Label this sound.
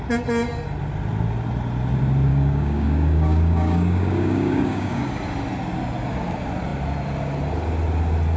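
truck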